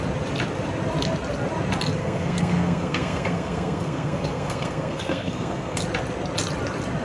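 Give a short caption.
Close-up chewing of soft puri and vegetable curry: wet, squishy mouth noises with scattered sharp lip smacks and clicks.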